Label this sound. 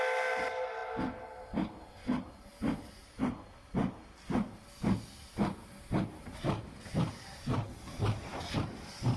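steam locomotive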